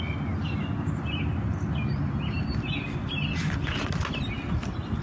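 Small birds chirping over a steady outdoor background rumble. A little past halfway, a few sharp rustling clicks come as a page of a picture book is turned.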